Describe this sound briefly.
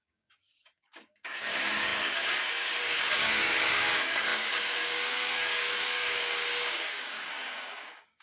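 Electric hammer drill boring into a ceramic-tiled wall, running in long bursts.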